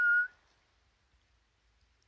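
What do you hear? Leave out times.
A person whistling to call a dog.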